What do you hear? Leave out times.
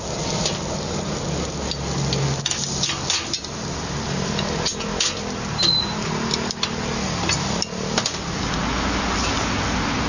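Batter sizzling in hot iron fish-shaped bungeoppang molds.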